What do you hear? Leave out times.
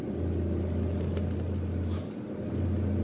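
Twin-turbo diesel truck engine running under way, heard from inside the cab.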